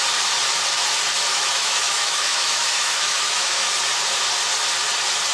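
Minced meat sizzling steadily in a hot frying pan.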